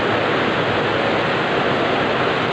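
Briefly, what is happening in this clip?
Steady rush of a rocky river, water running fast over stones, even and unbroken throughout.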